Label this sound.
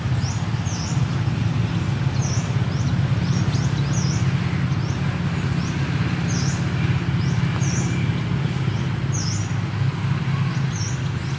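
bird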